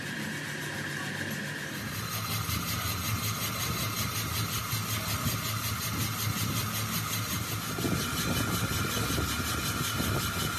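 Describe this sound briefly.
Machine-shop equipment running on an engine block.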